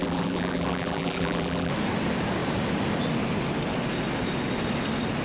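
Steady rushing background noise with a low hum, with a faint click about a second in.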